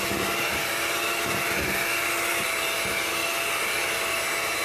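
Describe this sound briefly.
Electric hand mixer (Hanabishi) running steadily as its beaters whisk cream cheese batter while eggs are added.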